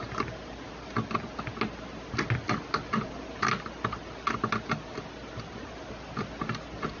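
Light plastic clicks and taps as parts are pressed and fitted into a DJI Mavic Air 2 drone's body. It is an irregular run of short, sharp clicks, thickest and loudest in the middle, thinning to a few faint ones near the end.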